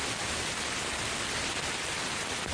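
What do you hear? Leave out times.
Steady rain: an even hiss with a few sharper drop impacts now and then.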